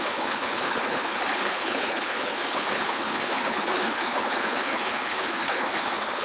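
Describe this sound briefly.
Water rushing steadily into a rocky pool from a small cascade, an even wash of sound, with a handful of sharp clicks scattered through it.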